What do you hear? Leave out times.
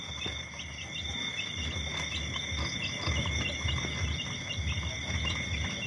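Night chorus of crickets, a continuous high trill.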